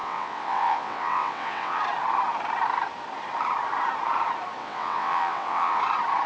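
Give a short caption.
A large flock of sandhill cranes calling all at once: a steady, massed chorus of rolling, overlapping crane calls that swells and fades.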